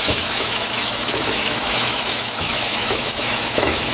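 Chopped tomatoes, onions and spices sizzling steadily in hot oil in a pan while being stirred with a wooden spatula, with a few light scrapes of the spatula.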